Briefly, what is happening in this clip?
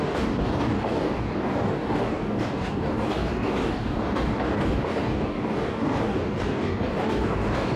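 New York City Subway trains on an elevated steel structure.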